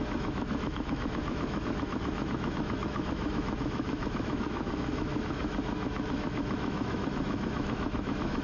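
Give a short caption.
Cat D3 dozer's diesel engine running steadily under load while it pushes and rakes debris.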